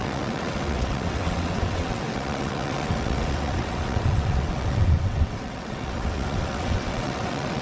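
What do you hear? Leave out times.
Steady jet aircraft noise on an airfield flight line: a continuous hiss with a faint steady whine.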